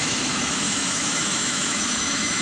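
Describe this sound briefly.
Pilatus PC-24's twin Pratt & Whitney Canada PW306B turbofans whining at taxi power.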